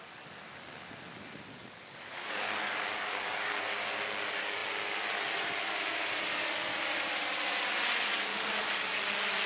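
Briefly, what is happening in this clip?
Large multirotor drone's propellers spinning.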